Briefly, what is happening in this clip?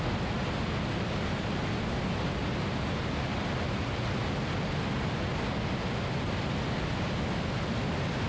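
Steady wind rush on the outside-mounted camera, with the low drone of a Grumman Tiger's engine and propeller in level flight underneath.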